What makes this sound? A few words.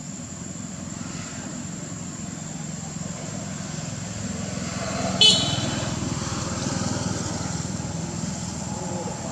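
traffic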